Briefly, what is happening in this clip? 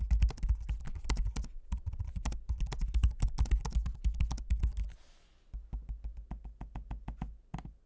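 Typing on the 2022 Asus ROG Zephyrus G14 laptop keyboard: rapid, irregular key clicks.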